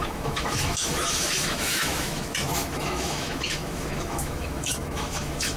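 Close-miked eating sounds: chewing ice cream with scattered small wet mouth clicks, and a wooden spoon scraping and scooping soft, melting vanilla ice cream off a tray.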